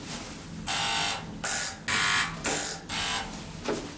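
An elevator car's electric buzzer sounding in about five short buzzes in quick succession, starting about a second in and stopping around three and a half seconds in.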